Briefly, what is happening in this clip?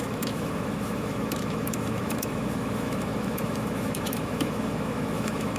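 Small metal clicks and ticks from an Allen key turning the clamp bolts of a steering-wheel spinner knob, scattered irregularly over a steady low hum inside a car cabin.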